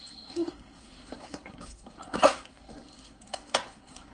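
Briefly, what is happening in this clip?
Small cardboard box being opened by hand: scattered taps and scrapes on the cardboard.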